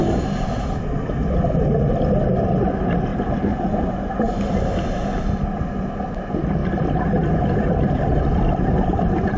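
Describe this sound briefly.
Scuba diver breathing through a regulator underwater.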